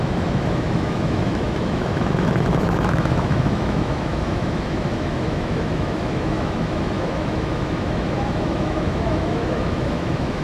Limburg Süd, ICE Bahnhof / station - Zug Ankunft / train arrival
ICE aus Frankfurt kommt an.
Der Bahnhof Limburg Süd liegt in der Nähe der mittelhessischen 36.000-Einwohner-Kreisstadt Limburg auf dem Eschhöfer Feld-Gebiet des Limburger Stadtteils Eschhofen beim Streckenkilometer 110,5 der Schnellfahrstrecke Köln–Rhein/Main [...]Durchfahrende ICE können den Bahnhof darauf ohne Geschwindigkeitsverminderung mit bis zu 300 km/h passieren.
ICE from Frankfurt arrives.
The station is served by regular InterCityExpress services. Due to Limburg's relatively small size, passenger traffic is rather low, although commuters to Frankfurt am Main value the fast connections. Some 2,500 people use the station daily. The station has four tracks in total, of which two are equipped with a platform and two allow through trains to pass the station unobstructed at speeds of up to 300 km/h. Track one's platform, used by trains to Frankfurt, Mainz and Wiesbaden, also houses the ticket office. A bridge connects it to track four, which is used by trains going to Köln.
Limburg an der Lahn, Germany, August 2009